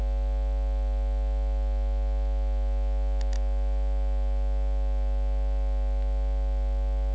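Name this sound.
electrical hum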